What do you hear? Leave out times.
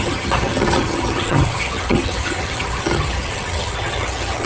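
A plastic ladle stirring soup in an aluminium pot: a few scattered light knocks and clicks.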